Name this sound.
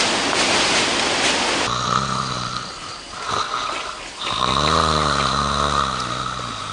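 snoring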